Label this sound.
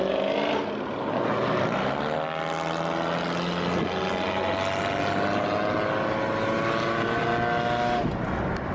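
car engine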